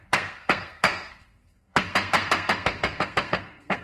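Wooden mallet pounding a strip of peeled papyrus pith on a wooden board in three quick runs of sharp knocks, several a second, beating the water and sugary sap out of the pith.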